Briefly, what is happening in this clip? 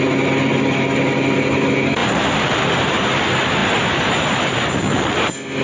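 Circular saw of a combination woodworking machine spinning up to speed with a rising whine.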